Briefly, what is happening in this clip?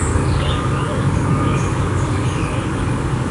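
Spring songbird chorus, with Yellow-rumped Warbler, Northern Cardinal, Red-eyed Vireo and Carolina Wren among the singers.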